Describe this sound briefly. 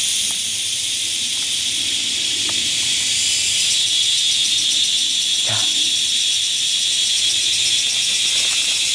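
A steady, high-pitched drone from a chorus of forest insects fills the air.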